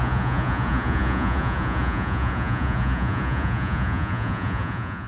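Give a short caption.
Outdoor ambient noise.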